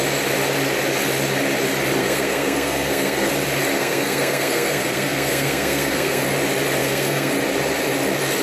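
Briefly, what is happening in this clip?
Saab 340's General Electric CT7 turboprop engines running steadily on the ground during an engine test run: a loud, even propeller drone with a thin high turbine whine above it.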